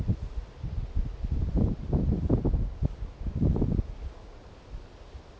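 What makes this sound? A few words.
wind noise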